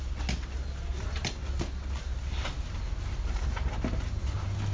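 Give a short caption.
Wash mitt wiping and scrubbing over a car's soapy body panels in short swishing strokes, over a steady low machine hum.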